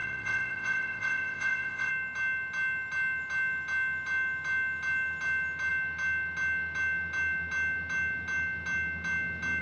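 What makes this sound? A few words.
crossing bell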